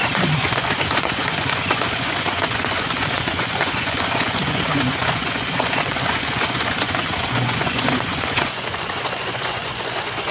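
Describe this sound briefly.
Steady rain falling.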